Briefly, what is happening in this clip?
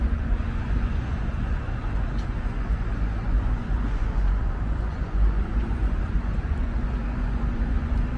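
Steady rumble of city road traffic.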